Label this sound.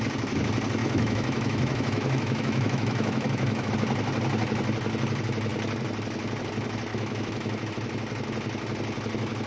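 machinery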